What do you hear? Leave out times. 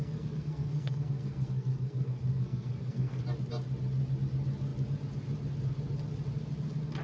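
Steady hum of a car's engine with tyre noise on a wet road, heard from inside the cabin while driving. A few short clicks come late on.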